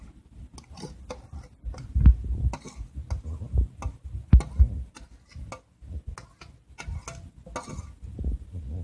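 Metal spoon clicking and scraping against a metal pot while stirring raw rice and tomato juice, in an irregular run of small clicks with a few louder dull knocks.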